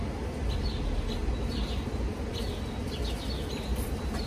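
Small birds chirping in short bursts, several times over, above a steady low hum of honeybees around an opened hive.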